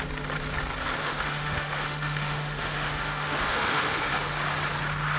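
Skis gliding and scraping over packed snow: a steady hiss that swells about halfway through and eases near the end, over a steady low hum.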